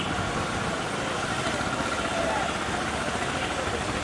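A motorcycle engine running at low speed close by, over the steady noise of a crowd of marchers' voices.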